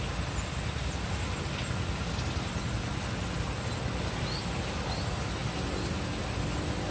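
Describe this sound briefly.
Insects trilling steadily at a high pitch over a low, even rumble.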